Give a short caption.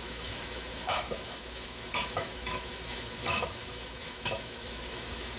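Chopped bacon sizzling and frying in a stainless steel pot as it is stirred with a wooden spoon.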